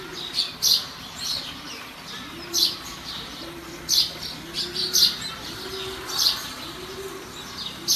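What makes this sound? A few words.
birds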